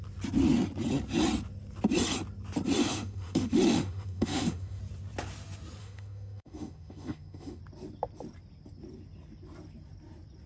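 Farrier's hoof rasp filing the wall of a horse's hoof in quick scraping strokes, about two a second, stopping about four and a half seconds in.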